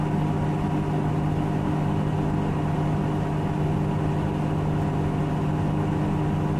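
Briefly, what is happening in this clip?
Engine of a compressed-natural-gas Nissan Diesel UA city bus (KL-UA272KAM modified) running at a steady speed, its hum holding one unchanging pitch.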